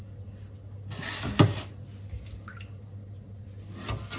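Kitchen handling sounds: a short rustle ending in a sharp knock about one and a half seconds in. Right at the end, a peeled raw potato starts rasping across the teeth of a metal box grater.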